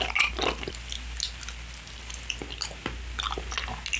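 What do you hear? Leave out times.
A person chewing grilled pineapple, with many small crunching clicks.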